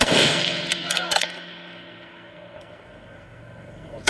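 Two shots from a scoped precision rifle about four seconds apart, each with an echo rolling away. About a second after the first shot come a few quick metallic clicks as the bolt is cycled for the next round.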